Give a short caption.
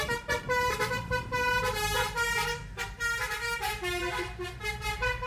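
Basuri multi-tone 'telolet' bus horn fitted to a car, playing tunes of short, stepping notes.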